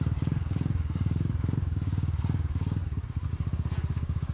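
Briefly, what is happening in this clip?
Small motorcycle engine running at low revs close by, a steady even putter of firing pulses, as the bike creeps down a rough dirt track.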